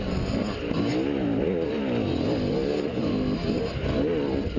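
Enduro dirt bike engine revving up and down over and over as the throttle is worked along a rutted trail, heard from close by with a rumble of wind and chassis noise underneath.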